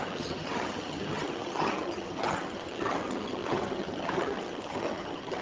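Hoofbeats of Lipizzaner horses trotting on soft arena footing in a large reverberant hall: a dull, repeated beat roughly every half second.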